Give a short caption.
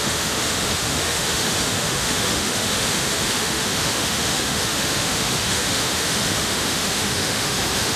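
Bull River Falls rushing steadily over rock, a dense even hiss.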